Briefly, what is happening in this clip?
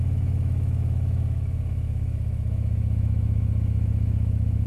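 Touring motorcycle engine running under way.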